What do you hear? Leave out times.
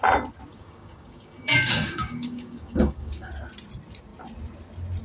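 Three sharp clinks of crockery and kitchenware.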